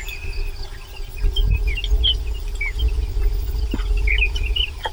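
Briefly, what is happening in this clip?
An insect trilling in one steady high note, with birds chirping and twittering over it and a low rumble underneath.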